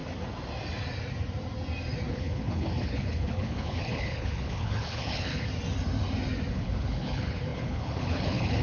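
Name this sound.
freight train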